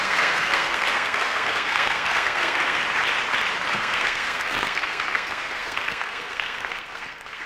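Audience applauding in a hall, a dense steady clapping that dies away over the last couple of seconds.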